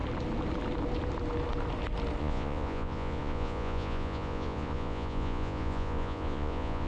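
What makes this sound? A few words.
bicycle tyres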